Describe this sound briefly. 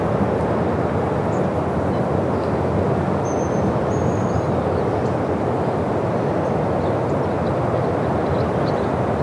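Wind blowing steadily through pine trees, an even soft rush.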